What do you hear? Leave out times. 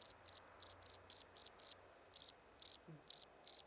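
Field cricket singing.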